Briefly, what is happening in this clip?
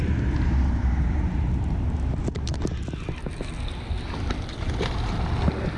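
Steady low rumble of wind buffeting the microphone.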